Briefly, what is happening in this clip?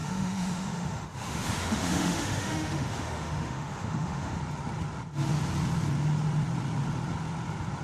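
Steady low rumble of motor traffic or a running engine, broken by three brief dropouts.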